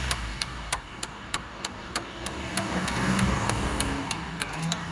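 A van's cab with a steady run of sharp clicks, about three a second, over a low hum.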